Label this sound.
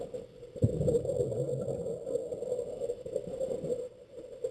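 diver breathing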